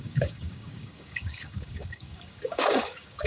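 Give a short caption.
Water sounds of small splashes and drips.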